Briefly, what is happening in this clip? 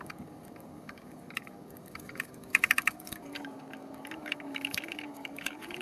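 Hand ratchet on a long socket extension clicking as it runs in the bolts of a new thermostat housing.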